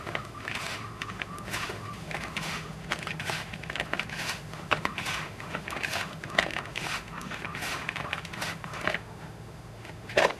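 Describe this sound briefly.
Bare hands squishing and mixing raw frogs with their seasoning in a bowl: irregular wet slaps and crackles.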